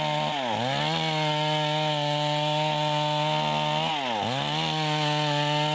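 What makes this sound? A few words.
chainsaw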